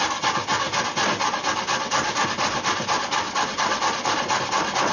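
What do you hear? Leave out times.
A boiled beet being grated on a hand grater over a plate.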